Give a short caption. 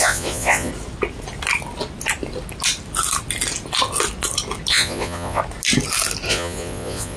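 A person chewing and biting into chicken wings close to the microphone: many short, irregular crunches and mouth sounds.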